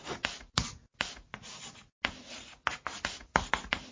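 Chalk writing on a blackboard: about a dozen short scratching strokes, each starting sharply and trailing off, with brief gaps between them.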